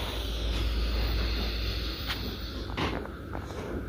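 Near-quiet room tone with a faint low hum, broken by a light click about three seconds in.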